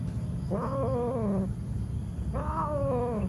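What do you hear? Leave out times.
Domestic cats mating.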